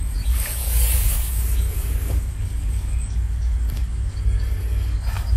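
Open-air field ambience: wind rumbling on the microphone, with a few faint short bird chirps in the first half-second.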